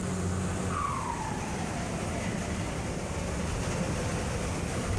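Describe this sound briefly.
Turbo-diesel engine of a Volkswagen 210 bus running under way, its turbo fitted with a pente to make it whistle.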